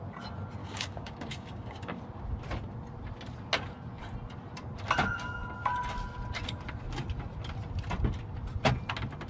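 Scattered clicks, knocks and rattles of metal parts being handled and worked loose inside a steel desktop computer case, with a brief metallic ring about five and a half seconds in.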